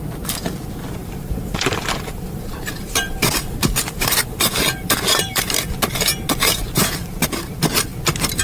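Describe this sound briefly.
Repeated sharp clinks and taps of hard objects striking one another.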